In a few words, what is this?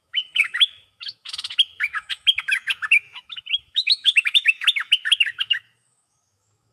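bulbul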